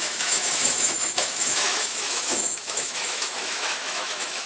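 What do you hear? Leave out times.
Latex twisting balloons rubbing and squeaking as they are handled and twisted together.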